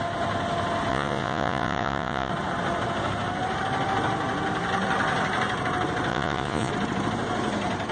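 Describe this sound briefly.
Vehicle ferry's engine running steadily with a constant drone.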